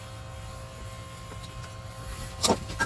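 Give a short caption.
A few faint clicks and light knocks of hands and tools on the fuel line as the inline fuel filter is turned round to face the right way, over a steady low hum.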